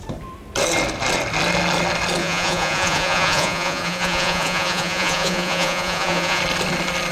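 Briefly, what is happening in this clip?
A few light knocks.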